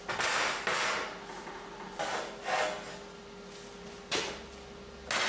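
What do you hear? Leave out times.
Heavy steel-tube frame clanking and knocking several times against a steel welding table.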